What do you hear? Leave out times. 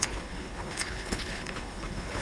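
Close-up chewing of latok (sea grapes), with a few sharp little pops as the beads burst in the mouth.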